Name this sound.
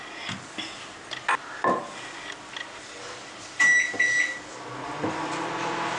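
microwave oven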